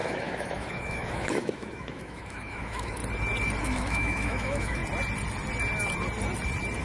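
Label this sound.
cracks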